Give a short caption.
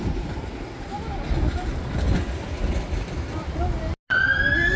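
City street traffic with a steady low engine drone from large trucks idling.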